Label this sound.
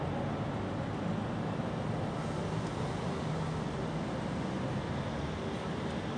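engine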